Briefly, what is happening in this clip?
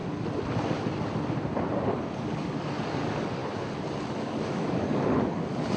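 Ocean waves washing onto the shore.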